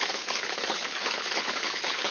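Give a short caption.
Steady rain, an even hiss of many small drops that holds at one level without a break.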